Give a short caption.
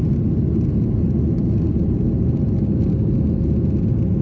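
Steady, loud cabin noise inside a flydubai Boeing 737 climbing after takeoff: engine and airflow rumble, heaviest in the low range, with a thin steady tone running through it.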